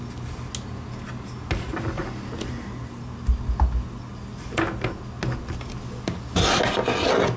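Light clicks and knocks of bench handling: a wooden staking-set box and small metal tools being moved and set down. Near the end comes a louder rustling scrape with a few sharp clicks.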